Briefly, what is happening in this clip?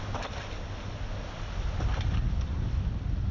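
Wind buffeting the microphone over breaking waves and surf.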